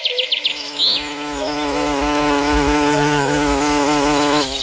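Bumblebee buzzing, a steady droning hum that swells in about a second in, wavers slightly in pitch and cuts off near the end. A quick high trill sounds in the first second.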